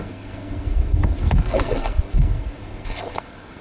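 Uneven low knocks and rumbles of handling on a small boat, with water splashing against the hull as a hooked flathead is brought alongside to be netted.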